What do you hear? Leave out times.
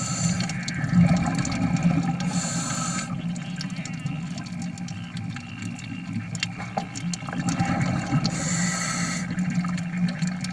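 Scuba diver breathing through a regulator underwater.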